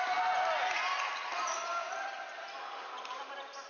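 Players' indoor court shoes squeaking on a wooden gym floor in many short rising and falling chirps, with a few sharp clicks of floorball sticks and ball. The squeaking is busiest in the first two seconds and thins out after that.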